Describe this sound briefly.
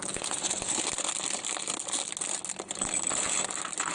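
Plastic packaging of a LEGO set being handled and opened.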